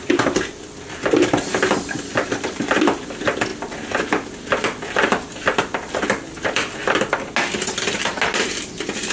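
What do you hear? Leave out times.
A 2-liter bottle of Sprite being poured into a large beverage dispenser of lemonade.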